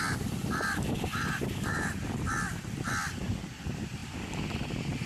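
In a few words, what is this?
bird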